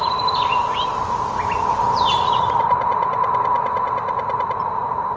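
Birds chirping in short calls during the first half, over quiet outdoor ambience. A steady high-pitched tone runs underneath throughout.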